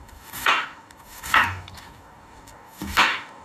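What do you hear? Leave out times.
Kitchen knife slicing a raw potato against a wooden cutting board.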